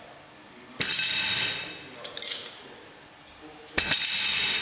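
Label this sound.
weight plates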